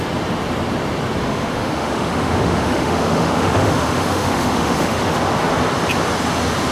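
Steady low rumble and hiss of outdoor background noise, growing a little louder about two and a half seconds in.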